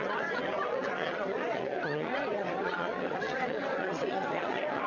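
Overlapping conversation: several people talking at once in a room, with no single voice standing clear.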